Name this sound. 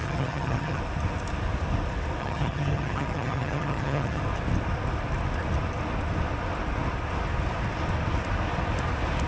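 wind noise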